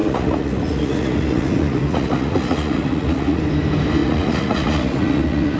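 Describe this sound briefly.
Double-stack container freight train's well cars rolling past: a steady rumble with the irregular clatter of wheels over the rails and a steady hum running through it.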